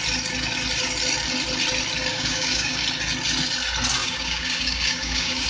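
Two oxygen concentrators running steadily, a low hum with a fast pulse and a steady tone, under the hiss of an oxygen-fed glassworking bench torch flame. A brief click about three and a half seconds in.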